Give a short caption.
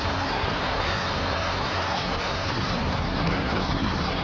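Loud rush of wind and road noise from a car at motorway speed, starting abruptly, with the engine's steady low hum underneath.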